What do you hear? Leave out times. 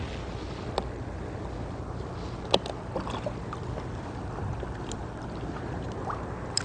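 Small fishing boat on choppy sea: waves lapping against the hull over a low steady hum, with a few sharp clicks and knocks.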